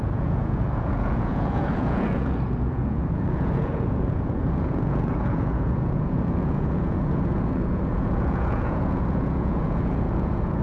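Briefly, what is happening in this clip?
Motorcycle engine running steadily while riding along, with heavy wind noise on the camera microphone.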